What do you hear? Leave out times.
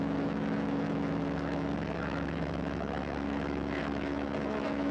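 The SS Leviathan's whistle blowing one long, deep, steady blast, several low tones sounding together, over a crowd on the pier.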